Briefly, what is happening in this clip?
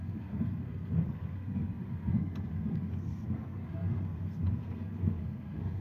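Passenger train running at speed, heard from inside the carriage: a steady low rumble of the wheels on the track.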